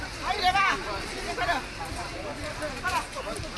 Many elderly people gathered in an area to play mahjong, Binaural recording, Zoom H6+ Soundman OKM II